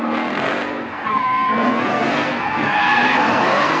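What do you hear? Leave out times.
A car drifting, its tyres squealing continuously while the engine revs up and down over and over.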